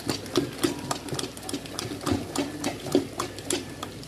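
A hand beating thick idli batter of ground urad dal and idli rava in a metal bowl: quick, regular wet slaps and squelches, about four strokes a second. The batter is being whipped with spread fingers to mix and aerate it so the idli come out light.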